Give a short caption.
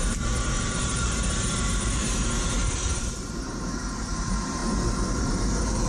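Helicopter engine and rotor noise heard inside the cabin: a steady loud drone with a strong low hum and a few faint tones that slowly fall in pitch.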